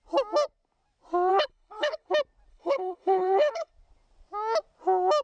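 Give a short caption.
Goose call blown in a steady run of Canada goose honks and clucks, single notes and quick doubles and triples, to lure an incoming goose.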